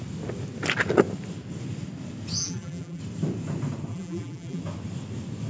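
Rubbing and rustling handling noise, with a few short clicks about a second in.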